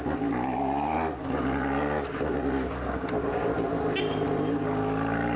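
Yamaha XJ6's inline-four motorcycle engine running as the bike rides slowly through city streets, heard from the rider's helmet. The note is steady, wavers briefly about one and a half seconds in, then settles again.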